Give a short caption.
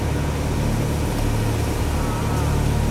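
A vehicle's engine running with a steady low drone.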